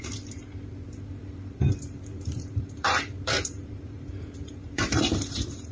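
Serving utensils scooping a mayonnaise-dressed salad out of a stainless-steel mixing bowl onto a plate: a low knock about two seconds in, then short scraping and squishing sounds twice around three seconds in and again around five seconds in.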